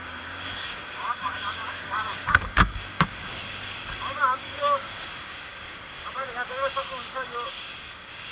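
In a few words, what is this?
motorcycle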